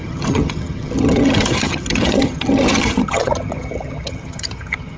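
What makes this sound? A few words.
water splashing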